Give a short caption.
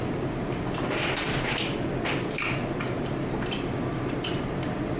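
Close eating sounds: biting and chewing seasoned fried chicken and tearing it apart by hand, with irregular small crisp clicks and crunches over a steady low hum.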